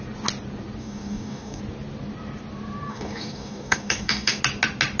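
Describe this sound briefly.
Plastic parts of a 12-gauge slug shell being handled and pulled apart. A few scattered light clicks come first.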